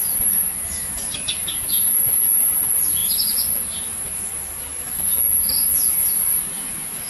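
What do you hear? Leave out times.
Outdoor ambience of many birds chirping in short repeated calls over a steady high-pitched insect drone.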